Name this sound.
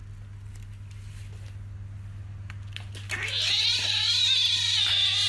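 cat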